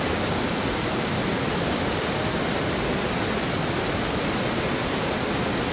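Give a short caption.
Steady, even rushing of water, unchanging throughout.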